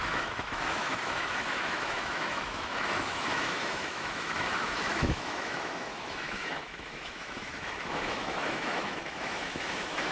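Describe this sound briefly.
Elan skis sliding and scraping over packed snow during a downhill run: a continuous hiss that rises and falls. Wind buffets the camera microphone with low rumbles now and then.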